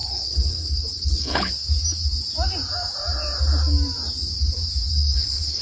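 Insects droning in one steady high-pitched note, over a low, fluctuating rumble, with a single sharp click about one and a half seconds in.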